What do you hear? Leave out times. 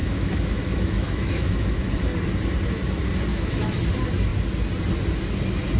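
Steady low rumble heard inside the cabin of a Boeing 737-700 taxiing: its CFM56 jet engines at taxi power and the airliner rolling along the taxiway.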